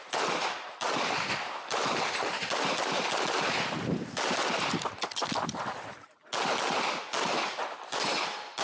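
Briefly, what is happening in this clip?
CZ Shadow 2 pistol firing rapid strings of shots during a practical-shooting stage run, each shot ringing out.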